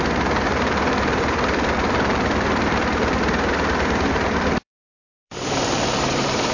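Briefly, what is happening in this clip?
Rescue helicopter hovering low: loud, steady rotor and engine noise with a fast low beat of the rotor blades.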